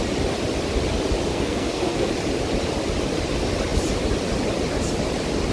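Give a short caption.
Ocean surf washing steadily onto the beach.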